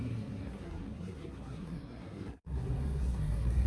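Street traffic: a flatbed tow truck's engine running as it pulls away. After a sudden break a little over halfway through, a car drives past with a stronger low rumble.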